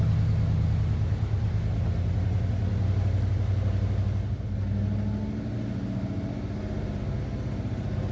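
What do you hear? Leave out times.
1985 Ford Bronco's engine running under load while driving off road.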